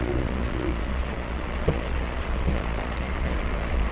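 Steady noisy rush of a small electric street sweeper still sweeping, its rotating side brushes working on the asphalt as it reverses slowly, with a fluctuating low rumble of wind on the microphone.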